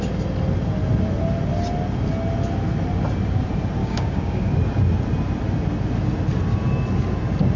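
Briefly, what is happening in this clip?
JR Shikoku 8600 series electric train accelerating away from a station, heard from inside the carriage.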